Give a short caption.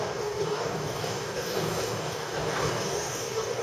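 Kominato Railway KiHa 200 diesel railcar running along rough single track, heard from inside the driver's cab: a steady rumble of engine and wheels on rail with rattling.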